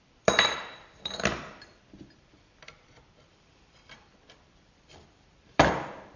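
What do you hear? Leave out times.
Copper pipes and a small pipe cutter knocking on a wooden workbench as they are handled and set down.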